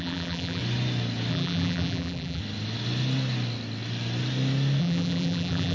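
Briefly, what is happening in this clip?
Toyota Hilux pickup engine revving hard as the truck drives through deep mud.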